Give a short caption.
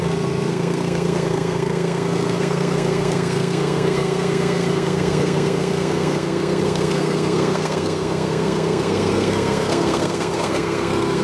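Quad bike engine running at a near-steady pitch while being ridden along a dirt track, heard from the seat, over a continuous rushing noise.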